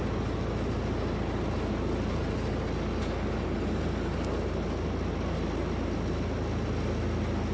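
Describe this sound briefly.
Loud, steady low rumble of an engine running, even in level and pitch throughout.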